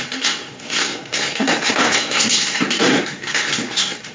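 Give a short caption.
Hard plastic toy parts clicking, knocking and scraping in quick irregular bursts as the Condor Phone attachment is worked onto the rail of the Gan Gun Saber toy blaster.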